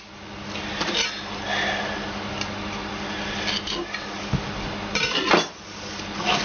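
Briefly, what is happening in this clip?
A whole cauliflower being broken down on a cutting board: leaves and florets crunching and snapping as they are pulled and cut away with a kitchen knife, with a few sharp knocks of the knife and head on the board. A steady low hum runs underneath.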